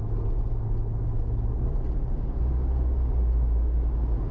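Jeep Wrangler JL Rubicon driving at highway speed, heard from inside the cabin: a loud, steady low rumble of engine and road noise. Its deep drone shifts lower about halfway through.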